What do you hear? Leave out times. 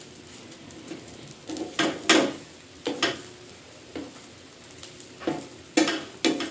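A spatula scraping and tapping on a nonstick frying pan as a thin egg omelette cooks, over a faint steady sizzle. It opens with one sharp ringing strike on the pan.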